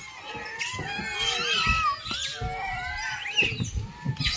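Rhesus macaques squealing, several overlapping calls that rise and fall in pitch.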